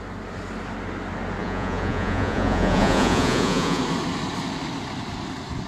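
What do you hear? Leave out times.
A motor vehicle passing close by.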